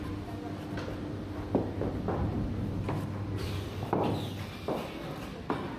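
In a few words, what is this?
knife chopping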